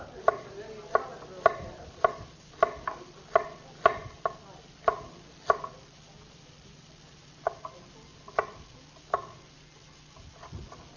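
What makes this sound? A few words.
knife chopping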